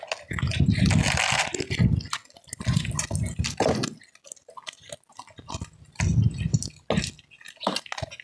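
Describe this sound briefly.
Cats gnawing raw bones: irregular bouts of wet chewing and cracking crunches, broken by short pauses.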